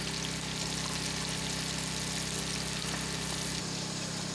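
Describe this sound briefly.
Steady pouring or running water over a steady low motor hum.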